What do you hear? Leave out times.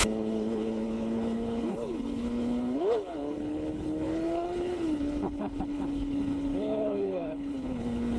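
Kawasaki Ninja ZX-6R 636 inline-four engine running steadily under way, its pitch stepping down a few times and rising and falling briefly several times as the throttle is blipped.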